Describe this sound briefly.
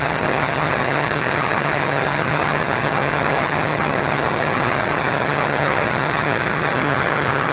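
Stream water running steadily, an even rush with no separate events.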